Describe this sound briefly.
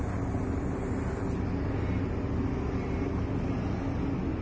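Oxy-fuel cutting torch hissing steadily as its flame and oxygen jet cut through a steel flat bar.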